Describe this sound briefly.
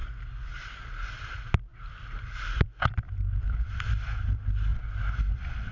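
Inflatable boat under way at speed: wind buffeting the action camera's microphone and water rushing along the hull over a steady outboard-motor drone.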